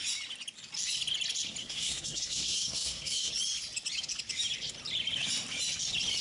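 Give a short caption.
A large flock of budgerigars chattering all together: a dense, unbroken mass of high chirps and warbles.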